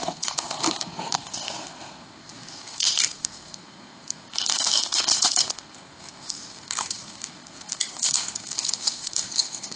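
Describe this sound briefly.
A cardboard Easter egg box being opened and handled: card flaps and the inner card tearing, scraping and rustling in irregular bursts with sharp clicks. There is also the crinkle of the egg's thin foil wrapper as it is pulled out and turned in the hands.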